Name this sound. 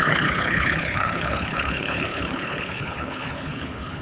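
vehicle engine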